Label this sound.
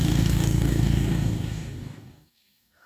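rooster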